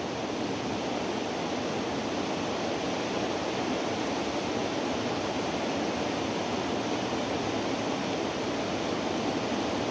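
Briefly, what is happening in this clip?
Steady rush of river water flowing over a riffle.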